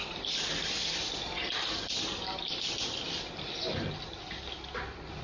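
Water splashing in a salon shampoo basin as wet hair is rinsed and worked by hand, in irregular hissing spurts. Two soft wet knocks come about three and a half seconds in and near the end.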